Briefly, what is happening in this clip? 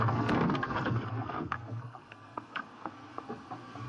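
Sea water splashing and rushing around a kayak in the waves, with many small splashes.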